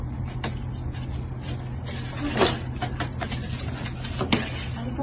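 A few soft taps over a steady low hum, which fit a cat's paws landing on a wooden floor as it hops and pounces.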